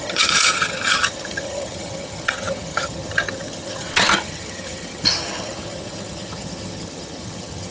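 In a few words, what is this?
pencil sharpener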